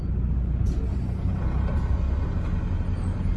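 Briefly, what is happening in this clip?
Alexander Dennis Enviro400 double-decker bus's diesel engine running steadily, heard on board as a low drone under cabin and road noise.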